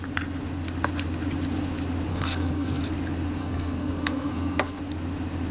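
Light clicks and taps of tiny dishes, a container and a small wooden cutting board being handled, with a brief scrape near the middle, over a steady low hum.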